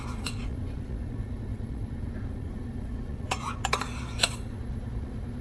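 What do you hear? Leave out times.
Metal spoon clinking and scraping against a ceramic baking dish as olive oil with garlic is spooned over the sliced vegetables, in two short clusters of clicks.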